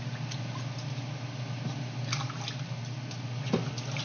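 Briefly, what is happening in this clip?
Kitchen tap running into a stainless steel sink and a metal bowl of bamboo shoots, with scattered clinks of metal bowls.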